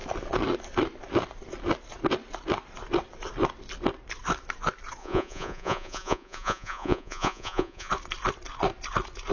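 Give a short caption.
Refrozen shaved ice being bitten and chewed close to the microphone: a continuous run of rapid, hard crunches.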